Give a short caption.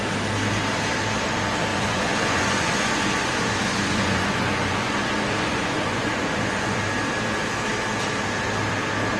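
Diesel engine of a Liebherr R 964B crawler excavator running steadily under load as it digs and loads a dump truck.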